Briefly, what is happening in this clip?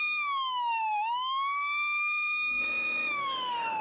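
Emergency-vehicle siren wailing, its pitch sliding down and climbing back in uneven swoops.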